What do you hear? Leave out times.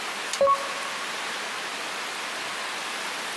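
A Barebones Railroad Lantern LED being handled and switched on.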